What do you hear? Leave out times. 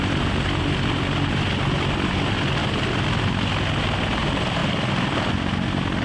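CH-53 heavy-lift helicopter hovering low with a sling load on its cargo hook, its rotor and turbine engines running steadily and loudly.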